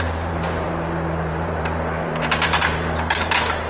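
A few light metallic clicks as a bolt and washer are handled against the steel tubing of the frame, coming in two short clusters from about two and a half seconds in, over a steady low hum.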